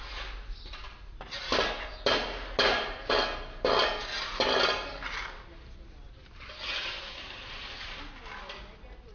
budapest, tüzolto utca, cleaning the street from snow and ice
in the morning - a group of man cleaning the street from snow and ice
international city scapes and social ambiences